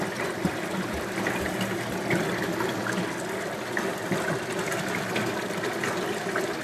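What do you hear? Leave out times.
Tap water running steadily in a thin stream into a plastic basin of water, with scattered light ticks from a knife and hands working fish on a wooden cutting board.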